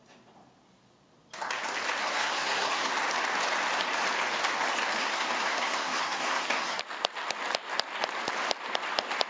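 Audience applauding. It starts abruptly about one and a half seconds in. In the last few seconds it thins, and single hand claps stand out.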